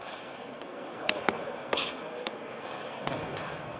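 Echoing crowd chatter in a large indoor field house, broken by several sharp knocks and a heavier thud about three seconds in, from a shot put throw.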